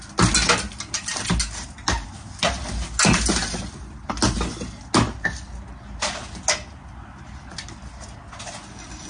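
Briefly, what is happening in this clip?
Old brick wall being broken up by hand.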